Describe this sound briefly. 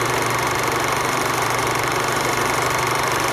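A machine's motor running steadily, a constant hum under an even hiss.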